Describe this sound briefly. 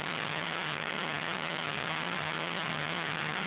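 Steady hiss of an open radio communications channel between transmissions, band-limited like a radio link, with a steady low hum underneath.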